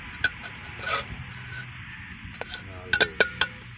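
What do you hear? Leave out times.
A metal serving spoon clinking against a steel plate and the rim of a large pot as biryani is scooped and served: a few sharp ringing clinks.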